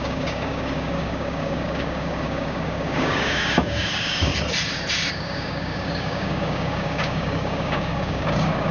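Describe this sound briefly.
Diesel dump truck loaded with rock.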